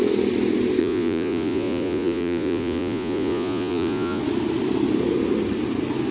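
Busy street traffic: a steady rumble of passing cars and motorbikes, with several short, sharp high-pitched chirps near the end that are the loudest sounds.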